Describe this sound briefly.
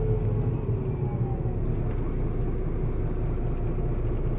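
Solaris Urbino 12 city bus driving, heard from inside: a steady low drone from the drivetrain, with a whine that rises and falls as the bus speeds up and slows.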